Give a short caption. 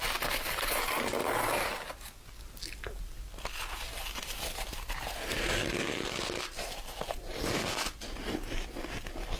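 Close-miked crunching of matcha-dusted ice being eaten.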